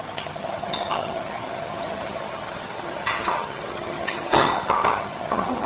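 Chopsticks and spoons clinking against bowls and a metal wok as people eat: scattered sharp clicks, the loudest about four and a half seconds in.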